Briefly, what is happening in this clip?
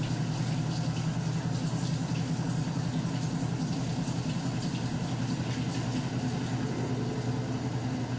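General Electric Spacemaker portable washing machine (model WWP2050SAXWH) in its spin cycle: the motor runs and the tub spins with a steady low hum, while the drain pump pumps out the water.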